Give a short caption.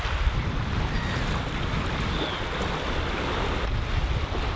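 Wind buffeting the microphone in a steady low rumble, over the even wash of small sea waves breaking on the shore.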